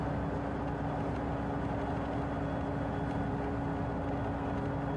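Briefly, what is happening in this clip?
Car driving along a bridge deck.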